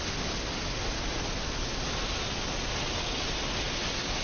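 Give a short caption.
Steady, dense rushing noise that does not change in level, heaviest in the low end.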